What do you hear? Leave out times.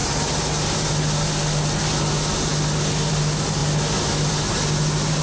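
The twin Wright R-2600 Twin Cyclone radial engines of a B-25J Mitchell bomber running steadily in flight, heard loud from inside the aircraft with propeller and air noise.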